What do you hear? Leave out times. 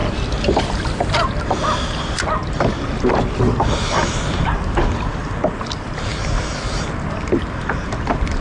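Water slapping lightly against a plastic sit-on-top kayak, with scattered small irregular knocks and taps, over a steady low rumble of wind on the microphone.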